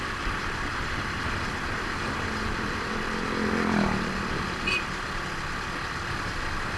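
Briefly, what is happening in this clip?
Steady road traffic noise while travelling along a road.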